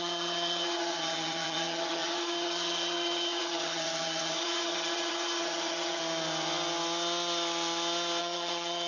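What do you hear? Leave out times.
A chainsaw mounted on a Logosol F2+ chainsaw mill runs at full throttle, ripping a log lengthwise.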